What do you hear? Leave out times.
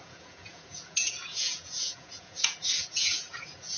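A flat metal spatula scraping and knocking against a metal wok while stirring a thin, watery curry broth.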